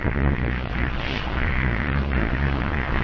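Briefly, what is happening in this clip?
Strong wind buffeting the microphone over the rush and splash of choppy sea breaking against the hull and outriggers of a Hobie Tandem Island sailing kayak under way, loud and steady.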